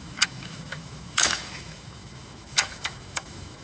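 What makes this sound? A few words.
rifle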